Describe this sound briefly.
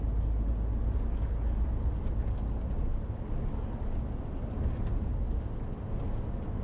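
Steady deep rumble of an HGV lorry's engine and road noise, heard from inside the cab while driving.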